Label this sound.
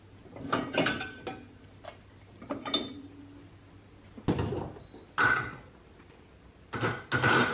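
dishes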